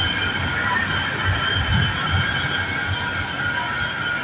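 Metro Rail light-rail train passing close by, a low uneven rumble from its wheels on the rails with a steady high-pitched squeal over it.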